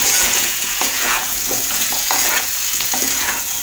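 Wooden spatula stirring and scraping chunks of potato, papaya and carrot around a kadai, in irregular strokes over a steady sizzle of vegetables sautéing in oil and spice paste.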